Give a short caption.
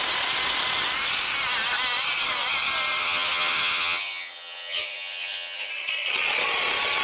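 Motor-driven power saw cutting through thin tree trunks and branches, running in long steady cuts with short dips.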